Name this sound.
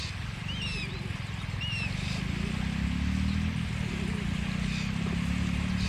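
birds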